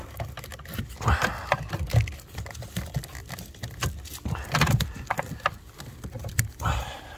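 Irregular clicks, taps and rustling from hands working among plastic trim and wiring connectors in a car's footwell.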